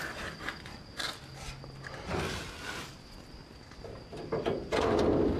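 Hood latch of a 1969 Plymouth Barracuda being worked by hand from under the front bumper: faint metallic scraping and clicks, then a sudden loud clunk about four and a half seconds in as the latch lets go and the hood pops.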